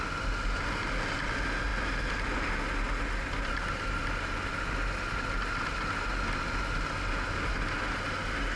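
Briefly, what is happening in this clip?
Yamaha TDM850 parallel-twin engine running while the motorcycle is ridden along, its pitch rising and falling gently with the throttle. A steady low rumble of wind on the camera microphone runs underneath.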